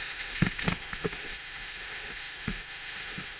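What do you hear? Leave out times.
Downhill mountain bike ridden fast over a dirt forest trail, heard from a helmet camera.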